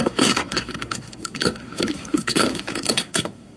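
Handling noise from a hand fumbling close to the microphone: irregular sharp clicks and scrapes, several a second, with a short lull shortly before the end.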